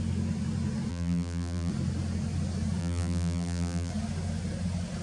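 A steady low engine hum with a noisy hiss over it, like a motor running at idle.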